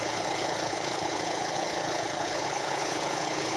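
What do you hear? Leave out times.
Kawasaki KLR650 single-cylinder motorcycle riding at speed, heard from a camera mounted on the bike: steady wind rush over the microphone with the engine running underneath.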